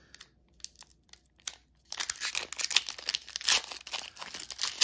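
Foil hockey card pack wrapper being torn open by hand: a few faint crackles, then from about two seconds in a dense run of crinkling and tearing of the wrapper.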